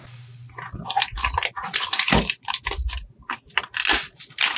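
A black plastic booster packet crinkling in the hands and being slit open with a hobby knife, with a few sharp clicks of handling.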